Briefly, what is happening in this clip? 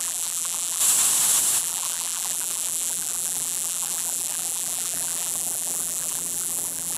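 A 75/25 potassium nitrate and sugar smoke mixture burning down with a steady hiss.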